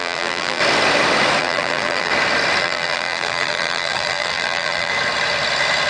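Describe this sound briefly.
Small crawler bulldozer's diesel engine working as it tows a boat on its trailer up a shingle beach, with a steady high-pitched whine over the engine.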